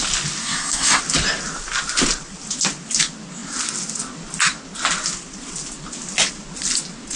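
Hands pressing and smoothing wet mud plaster over a mud stove: soft wet pats with scattered sharp clicks, the loudest about four and a half seconds in.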